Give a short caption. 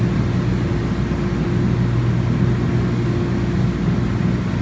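Jetted whirlpool bathtub's jet pump running, a steady motor hum with the water churning through the jets.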